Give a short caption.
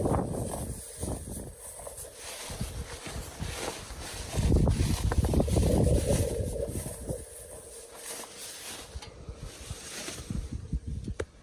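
Wind buffeting the microphone outdoors.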